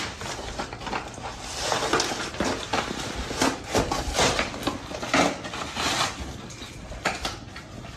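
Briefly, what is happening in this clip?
Cardboard and plastic toy packaging being pulled and torn open by hand, making irregular scraping, tearing and crinkling noises.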